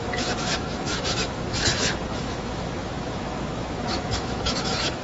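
Orange felt-tip marker writing on lined spiral-notebook paper: faint scratching strokes in a few short spells, with pauses between.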